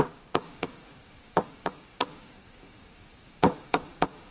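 Chalk tapping on a blackboard as letters are written: short sharp taps in quick clusters of two or three, each stroke of a letter striking the board.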